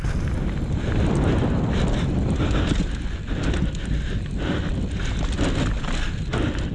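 Cube Stereo 150 full-suspension mountain bike descending a dry, rocky dirt trail: tyres crunching over dirt and stones, with rapid rattles and knocks from the bike over bumps. Wind rumbles on the camera microphone throughout.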